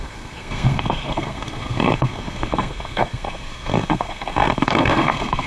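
Fly reel being wound in by hand, with irregular clicking and handling knocks close to the microphone. One sharp click stands out about two seconds in.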